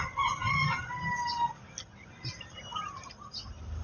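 A sharp knock at the very start, then a distant rooster crowing faintly for about a second and a half, with a few faint bird calls after.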